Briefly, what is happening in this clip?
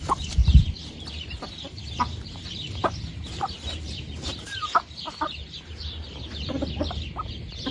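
Chickens clucking in runs of short repeated notes, with a dense high-pitched chirring behind them throughout and an occasional low thump.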